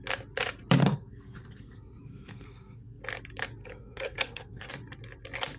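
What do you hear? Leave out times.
Plastic 3x3 speed cube (Shengshou) turned rapidly in a timed solve: dense runs of plastic clicks and clacks from the layers turning. The cube is one its owner finds very stiff to turn.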